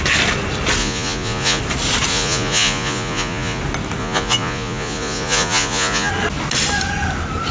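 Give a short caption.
Meat cleaver chopping through bony meat on a wooden chopping board.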